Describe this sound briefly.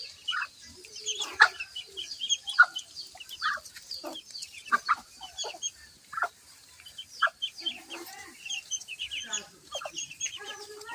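A brood of ducklings peeping faintly and continually in short, high calls, with scattered lower clucking calls among them.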